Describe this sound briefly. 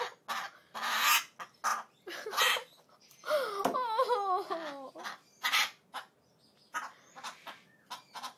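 African grey parrot squawking over and over while restrained in a towel.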